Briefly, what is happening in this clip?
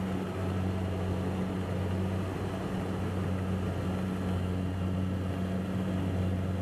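Kubota combine harvester running steadily: a continuous low engine drone with an even mechanical clatter over it.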